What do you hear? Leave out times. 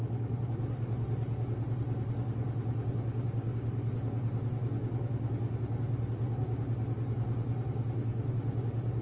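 A late-1970s Maytag A806 top-load washer running with a steady low hum.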